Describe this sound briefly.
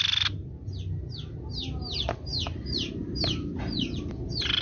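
Crescent-chested babbler (tepus pipi perak) calling.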